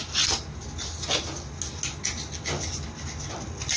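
Hands handling cosmetic products and their packaging: several short, faint rustles and light taps, the strongest near the start and just before the end.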